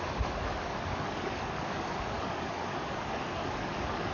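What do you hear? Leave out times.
Steady rush of water running over the rocks and riffles of a small mountain stream.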